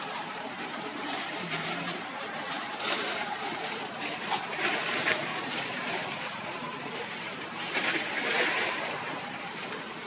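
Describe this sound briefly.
Macaques rustling through dry leaf litter and a plastic bag, irregular rustles over a steady outdoor hiss.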